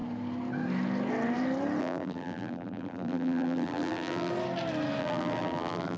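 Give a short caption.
Drift cars sliding with tyres squealing, their engines revving up and falling back again and again through the slides.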